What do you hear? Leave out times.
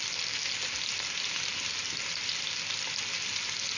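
Beef short ribs searing in hot fat in a cast-iron Dutch oven: a steady sizzle dotted with small crackling spatters.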